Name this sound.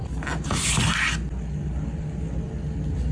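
packaging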